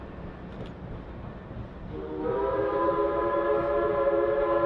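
Texas State Railroad #400 steam locomotive sounding its chime whistle. A long, steady chord of several tones starts about two seconds in over the rolling rumble of the train.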